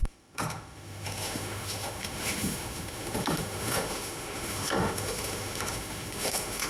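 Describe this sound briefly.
Small hand tools working on a steering-column light switch: scattered metal clicks and taps as screwdrivers are set against the switch and screws are turned.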